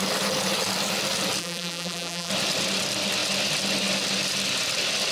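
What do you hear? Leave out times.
TT-scale model train running on the layout: a steady whir of the small locomotive motors with wheels on the rails.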